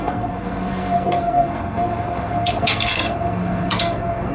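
Light metal clinks of screws, washers and nuts and the steel frame of a motorcycle wheel chock being handled during assembly: a few short, sharp clinks, most of them around three and four seconds in.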